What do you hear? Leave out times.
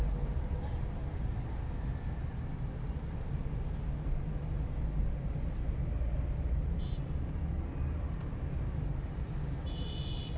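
Busy city street traffic: a steady low rumble of engines.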